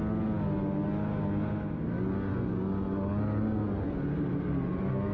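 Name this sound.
snowmobile engine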